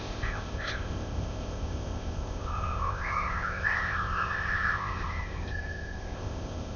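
A bird calls with a wavering, warbling call that lasts about three seconds, starting a little before the middle. A steady low hum runs underneath.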